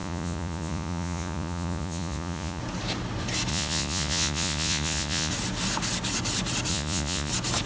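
Quick back-and-forth rubbing strokes on a painted broomstick, several a second, starting about three seconds in and faint. Before that only a low hum.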